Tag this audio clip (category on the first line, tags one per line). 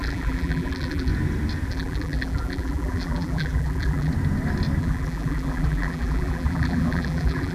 Soundscapes > Nature
artistic-intervention
data-to-sound
Dendrophone
natural-soundscape
nature
raspberry-pi
soundscape